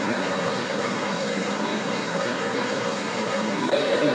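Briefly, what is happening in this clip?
Ninja Foodi Smart XL Grill's fan running steadily while the grill preheats, a whir with a steady whine.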